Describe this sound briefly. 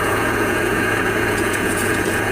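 A glass pan lid with a metal rim is set onto a wide cooking pan.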